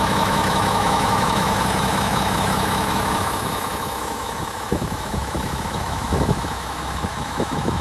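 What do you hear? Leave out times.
Mack CH613 tractor truck's diesel engine idling steadily, with a thin steady whine over the running.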